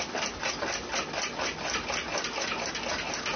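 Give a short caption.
A clock ticking rapidly and evenly, with no change in pace.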